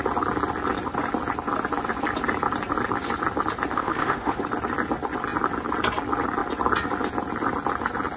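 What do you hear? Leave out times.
Thin, flour-dredged pieces of deer backstrap sizzling steadily in hot grease in a cast-iron skillet.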